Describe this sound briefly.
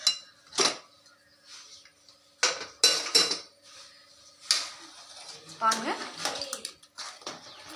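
Aluminium pressure cooker being opened.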